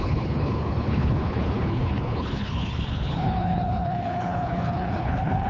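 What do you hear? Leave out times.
Onboard sound of a racing go-kart lapping an indoor track: a steady low rumble under a whine that rises and falls with speed. Short tyre squeals come repeatedly through the corners.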